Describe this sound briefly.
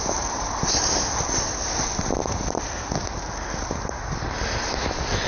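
Footsteps crunching in fresh snow, irregular, with a few louder thumps and clicks of the phone being handled.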